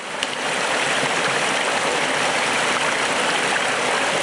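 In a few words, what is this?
water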